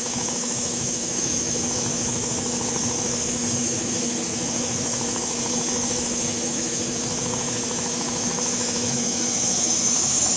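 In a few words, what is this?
compressed air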